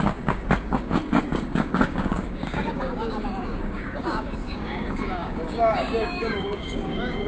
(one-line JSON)
{"title": "Quxi Road, Huangpu District - on the road", "date": "2013-11-26 17:07:00", "description": "Walking on the road, Follow the footsteps, Traffic Sound, Students voice conversation, Pulling a small suitcase voice, Binaural recording, Zoom H6+ Soundman OKM II", "latitude": "31.21", "longitude": "121.49", "altitude": "10", "timezone": "Asia/Shanghai"}